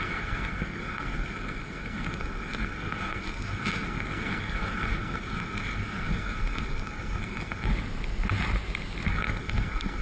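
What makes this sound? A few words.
skis on snow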